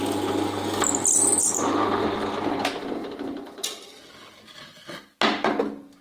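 Benchtop drill press running while a bit drills into wood, with a brief high-pitched squeal about a second in. About two and a half seconds in there is a click and the motor hum winds down and fades, followed near the end by a few wooden knocks as the drilled board is handled on the drill press table.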